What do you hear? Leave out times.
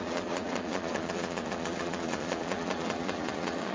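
Amada EMZ 3610NT CNC turret punch press, an AC servo direct-drive machine, punching sheet metal in a rapid, even run of hits.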